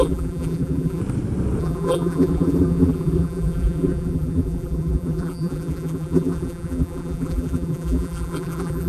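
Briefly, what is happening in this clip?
Motorcycle engine running under way with steady road and wind rumble, heard from the rider's own bike.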